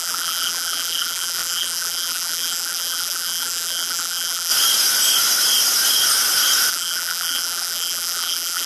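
Afternoon forest ambience dominated by a steady cricket chorus: continuous high trilling, with one insect pulsing about two to three times a second. Faint short high chirps come now and then.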